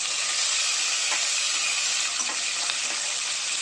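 Sliced onions sizzling steadily in hot oil with mustard seeds, cumin and crushed garlic in a pressure cooker, stirred with a metal slotted spoon that scrapes the pan lightly a few times.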